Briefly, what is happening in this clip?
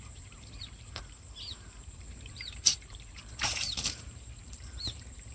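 Small birds chirping in short, falling calls over a steady high-pitched whine.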